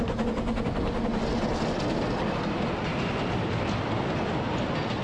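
Ffestiniog Railway gravity train of unpowered narrow-gauge slate wagons coasting past, steel wheels rattling and clattering steadily over the rail joints.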